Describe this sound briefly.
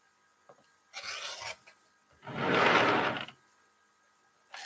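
Rotary cutter blade rasping through layers of cotton fabric on a cutting mat, trimming patchwork pieces: four separate strokes.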